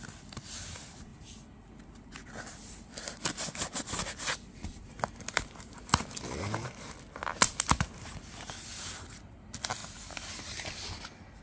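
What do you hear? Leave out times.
Hands opening a cardboard shipping box and handling the bubble-wrapped, plastic-covered package inside: irregular rustling, crinkling and scraping.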